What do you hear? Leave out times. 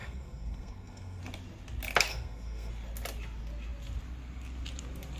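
Scattered clicks and light knocks of hands working a motorcycle's seat lock cable along the frame.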